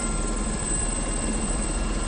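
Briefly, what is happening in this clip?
Aérospatiale SA 341F Gazelle helicopter running on the ground with its rotor turning.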